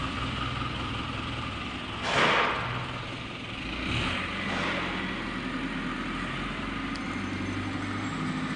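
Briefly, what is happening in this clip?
Forklift engine running, its pitch rising and falling as it works.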